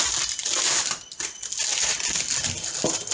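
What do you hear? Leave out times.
Plastic wrap on a stretched canvas crinkling as it is handled.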